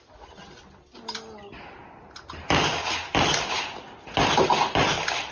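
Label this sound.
gunshots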